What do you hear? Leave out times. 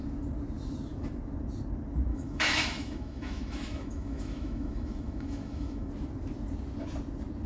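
Steady running rumble and hum inside a moving underground light-rail car.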